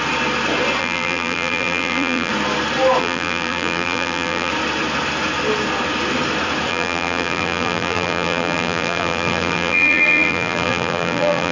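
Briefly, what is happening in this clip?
Steady background noise of an outdoor ambience.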